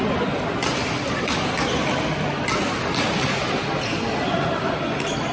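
Badminton rackets striking shuttlecocks on the surrounding courts: about half a dozen sharp, irregularly spaced pings over a steady murmur of voices in a large sports hall.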